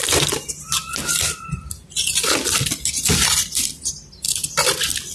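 Hands digging and sifting through loose soil in a fabric grow bag, searching for potatoes: faint, irregular crunching and rustling that comes in short bursts.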